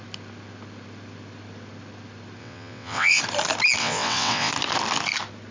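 Plastic toy figures and toy furniture knocked over and clattering across a plastic playset, a burst of about two seconds starting about two and a half seconds in, with a couple of short squeaks near its start.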